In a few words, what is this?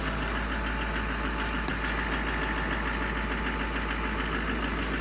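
diesel engine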